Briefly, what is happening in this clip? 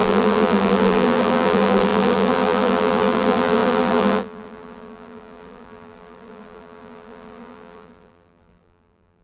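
Honeybees buzzing in a steady hum around their hive.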